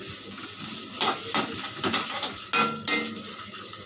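Sliced onions sizzling in hot oil in a metal pan while a perforated steel spatula stirs them, scraping and clinking against the pan about five times.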